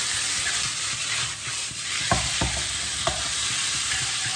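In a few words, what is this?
frying food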